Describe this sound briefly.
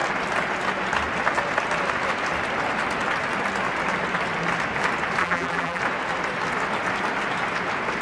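Audience applauding steadily, a dense even clapping of many hands.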